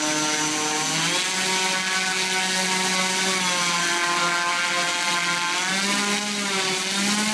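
HobbyKing CA120-70 brushless outrunner motor on a 12S LiPo pack driving the propeller of a 101-inch electric Sukhoi SU-26 model plane in a ground run-up: a steady motor whine with propeller drone. The pitch steps up about a second in as the throttle is opened, holds, and rises again near the end.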